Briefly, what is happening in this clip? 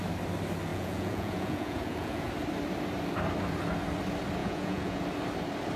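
MST M300LC crawler excavator's diesel engine running steadily under load while it digs, with a steady hum from the engine and hydraulics.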